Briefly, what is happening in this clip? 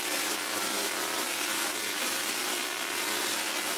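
BTC50 table-top Tesla coil firing, its sparks streaming from the top load into open air: a loud, steady, harsh spark buzz with a hum of evenly spaced low tones under it.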